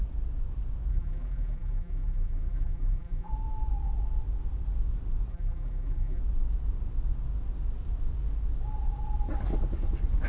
Pergola, Malvern, UK - Owl Apple Ducks
Early morning after a breezy night owls call, apples fall, ducks arrive and leave and I come to recover the recorder.
England, United Kingdom, 10 October, ~06:00